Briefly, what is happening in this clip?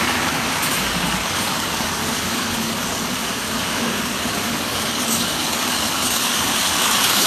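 Standard gauge tinplate toy train running laps on metal track.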